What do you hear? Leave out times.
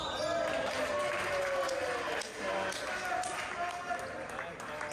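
Players and spectators shouting and talking in a large gym during a volleyball rally, with repeated thuds of the ball being struck and bounced.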